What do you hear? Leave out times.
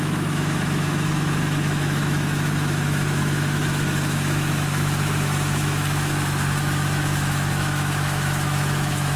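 Small tractor engine running while the tractor works a flooded rice paddy.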